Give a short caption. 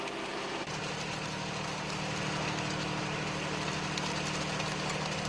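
Dingo mini loader's engine running steadily while its hydraulic drive turns the cement mixer bowl in reverse to empty out the concrete.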